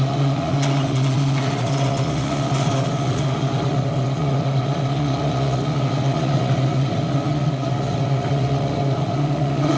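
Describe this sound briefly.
BMW Z4 GT3 race car's V8 idling steadily.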